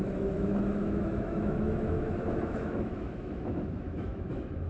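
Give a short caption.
Moscow metro train running from the inside of a car. The traction motors whine rising in pitch as it pulls away, it runs on more quietly with track noise.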